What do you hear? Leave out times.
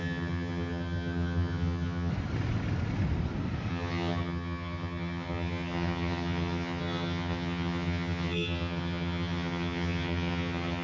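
Royal Enfield Interceptor 650's parallel-twin engine through its stock exhaust, running in city traffic and revving up early on.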